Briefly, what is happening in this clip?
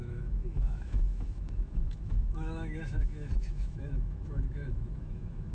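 Steady low rumble of a moving car's engine and tyres, heard from inside the cabin, with a few brief snatches of speech.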